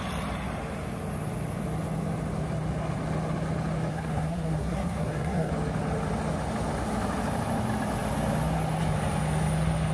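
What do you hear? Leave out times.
Rice combine harvester running steadily, a heavy diesel engine with a low hum and a faint high whine from the machinery.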